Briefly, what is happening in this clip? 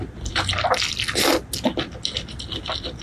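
Close-miked eating of Thai pork noodle soup.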